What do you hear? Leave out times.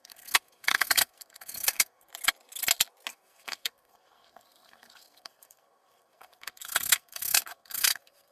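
Wooden parts being handled on a workbench: scattered clusters of knocks, clatter and scrapes as pieces of pine moulding and MDF are picked up, set down and fitted together, with a faint steady hum underneath.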